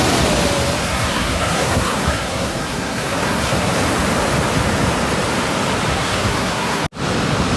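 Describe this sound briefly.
Heavy surf on a rough sea, a steady roar of breaking waves washing up the sand, with faint distant voices.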